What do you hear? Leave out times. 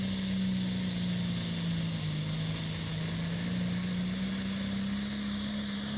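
John Deere 4455 pulling tractor's diesel engine running hard at full throttle under load during a pull, with a high whine over the engine note. The pitch holds steady for most of the pull.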